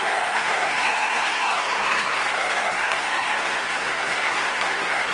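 Audience applauding steadily, with scattered cheers and whoops.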